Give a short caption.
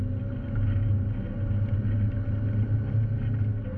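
Joyner 1100 Sandviper sand rail's engine running hard as it drives across sand dunes.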